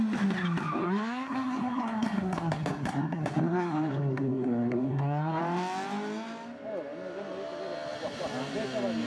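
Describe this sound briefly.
Rally cars on a closed tarmac stage, including a Peugeot 206 and a Citroën Saxo, passing one after another at full throttle, their engines revving hard and dropping with gear changes and braking. Each car's note climbs and falls in pitch several times as it runs through.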